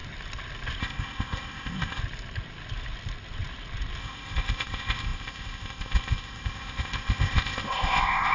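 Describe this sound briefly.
Mountain bike rolling fast over a dry dirt singletrack: a steady low rumble of tyres and wind buffeting the camera microphone, with scattered rattles and clicks from the bike.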